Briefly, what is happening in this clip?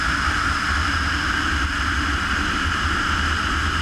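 Steady loud rush of wind on a GoPro's microphone during wingsuit freefall, with a constant whistling hiss over a low rumble.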